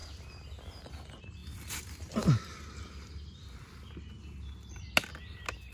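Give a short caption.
Footsteps and rustling in grass around a plastic laundry basket, with a few sharp clicks and knocks.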